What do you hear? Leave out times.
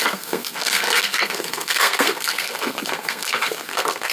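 Latex modelling balloons rubbing and squeaking against each other and the hands as they are twisted and wrapped, in a quick irregular run of short squeaks and rubs.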